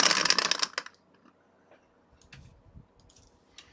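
Two dice rattling in a clear plastic dice dome as it is shaken: a dense clatter for about the first second, then a few faint clicks as the dice settle.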